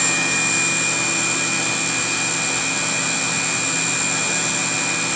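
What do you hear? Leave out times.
Haas VF-1B vertical machining center's gear-head spindle running with no cut.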